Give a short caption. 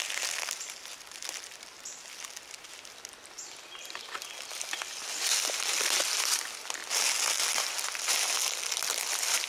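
Footsteps crunching and rustling through dry leaf litter, in irregular spells of slow walking broken by short pauses.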